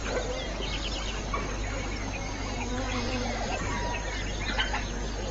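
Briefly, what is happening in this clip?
Dawn bush ambience: several birds chirping and trilling in a chorus, over a steady high-pitched insect drone.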